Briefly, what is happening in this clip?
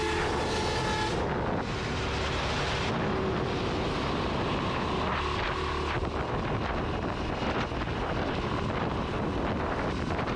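Wind rushing over the microphone of a motorcycle riding at speed, with the engine running underneath.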